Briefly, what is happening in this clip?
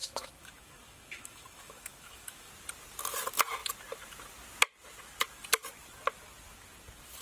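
Scattered knocks and clicks of a kitchen knife cutting cooked quail on a wooden cutting board, with the pieces being handled into a wok.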